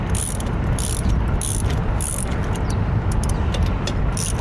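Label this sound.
ratchet wrench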